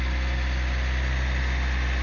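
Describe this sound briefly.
Skid steer loader's engine running steadily while carrying a load.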